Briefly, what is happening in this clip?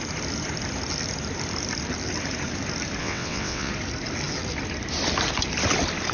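Shimano Vanquish C2000S spinning reel being cranked on a steady retrieve, a faint high whir over a low rumble of wind and open water.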